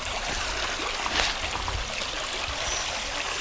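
A stream of water running and trickling steadily.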